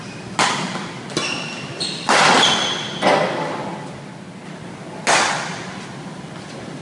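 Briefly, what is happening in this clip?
Badminton rally.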